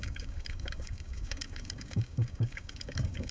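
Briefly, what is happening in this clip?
Underwater sound picked up through the housing of a speargun-mounted camera: a low rumble of water moving past, with a handful of louder thumps, over a constant fine crackling of clicks.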